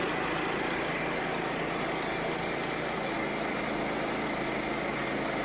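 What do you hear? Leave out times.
Frontier OS27 bandsaw mill's small gasoline engine running steadily at full throttle while the band blade cuts through a wooden block.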